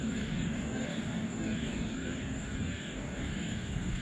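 Night insects, crickets among them, calling steadily: a constant high trill with a softer pulsing chirr beneath it.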